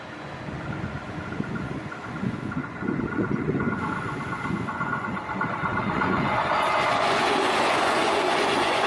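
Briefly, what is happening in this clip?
Electric suburban passenger train passing close by.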